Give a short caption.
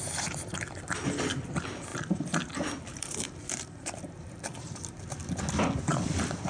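French Bulldog biting and chewing a hand-held napa cabbage leaf, with irregular crunches throughout.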